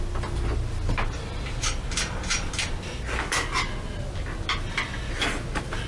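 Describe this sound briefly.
Scattered light clicks and knocks as a bicycle wheel is handled and its tyre and inner tube are worked off the rim by hand.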